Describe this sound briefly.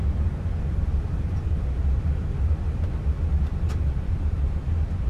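Steady low rumble and air hiss of an Airbus A320 heard from inside the cockpit.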